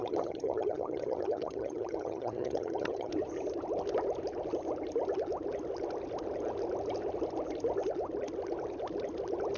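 Continuous bubbling, water-like sound: a dense, even stream of small bubbles that does not change. It is the masking background track of a subliminal recording.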